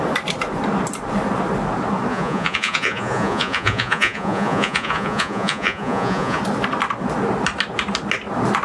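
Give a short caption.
Fast, continuous typing on a Royal Kludge RK71 mechanical keyboard: a dense run of keystroke clacks, some much louder than the rest.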